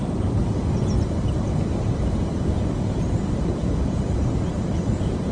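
Outdoor ambience: a steady low rumble with a few faint, high bird chirps now and then.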